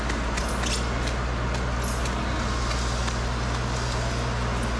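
Steady low hum of running machinery, with scattered light clicks and knocks as crushed ice and foam boxes are handled.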